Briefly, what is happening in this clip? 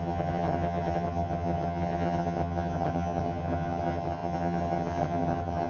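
Steady rushing wind noise and tyre hum from a mountain bike coasting fast down an asphalt road, holding an even pitch at a constant speed.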